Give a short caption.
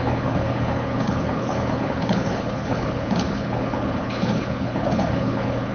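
Computer mouse clicking on-screen calculator buttons: faint, irregularly spaced clicks, about a dozen, over a low steady hum.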